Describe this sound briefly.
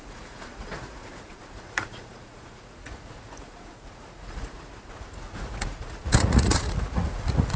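Outdoor tennis doubles point: a low rumble of wind on the microphone.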